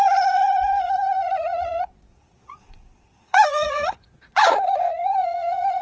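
A Chihuahua whining for a ball it can't reach, begging to have it fetched. It gives a long, high, wavering whine, then a short rising cry, then a second long whine.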